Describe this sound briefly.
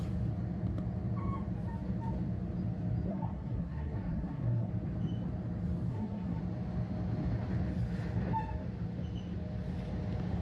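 Long Island Rail Road commuter train running at speed, heard from inside the car: a steady low rumble of wheels on rail with a faint constant whine.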